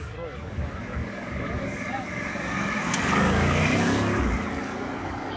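Bugatti Chiron's W16 engine accelerating away, swelling to its loudest about three and a half seconds in and then fading, over the voices of a crowd of onlookers.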